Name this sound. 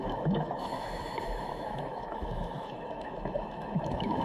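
scuba bubbles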